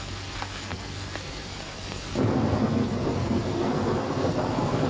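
A sudden loud rumble breaks in about two seconds in and keeps going, over the steady hiss of an old optical film soundtrack; a few faint clicks come before it.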